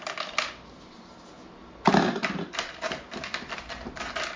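Ice cubes clattering and clicking into a Ninja blender jar as they are poured from a bowl, with one louder thunk about two seconds in, then scattered clicks as the ice is pressed down by hand.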